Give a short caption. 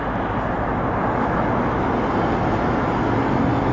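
Street traffic noise.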